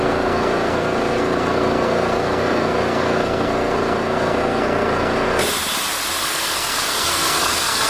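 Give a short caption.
Electric stud drive tool running a reactor vessel head stud back into its threads: the drive motor and gearbox give a steady hum of several held tones.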